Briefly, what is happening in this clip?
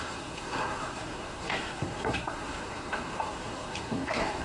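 Irregular light metal clinks and taps as tools and suspension parts are worked by hand to get a washer and the lower wishbone into place under a car.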